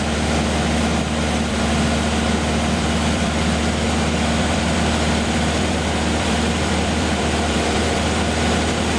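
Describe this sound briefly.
Cessna 150H's four-cylinder Continental O-200 engine and propeller in cruise flight, heard inside the cabin as a loud, steady drone with a deep hum and a wash of airflow noise, unchanging throughout.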